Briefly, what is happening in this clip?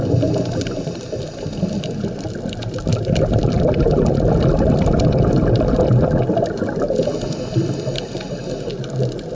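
Scuba diver breathing through a regulator underwater, in a steady cycle.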